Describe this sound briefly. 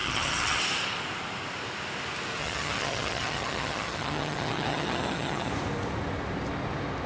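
City bus and street traffic noise.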